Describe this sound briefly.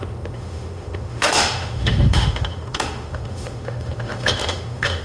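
Hard plastic clicks and knocks as a blue CEE industrial plug and its 32-amp waterproof socket are handled, pulled apart and set down.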